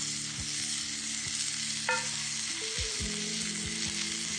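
Burger patties frying in a cast-iron skillet over a campfire, with a steady sizzle. A short ringing tick comes about two seconds in.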